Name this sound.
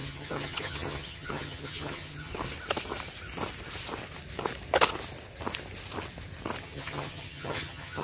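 footsteps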